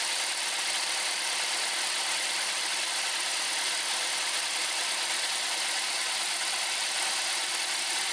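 Four-cylinder petrol engine idling steadily at about 1100 rpm, running very smoothly with no misfire or vibration now that its broken ignition coil has been replaced.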